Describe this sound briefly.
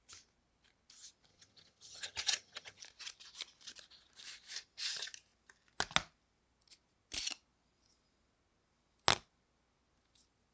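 Cardboard packaging inserts of a phone box being slid apart and handled.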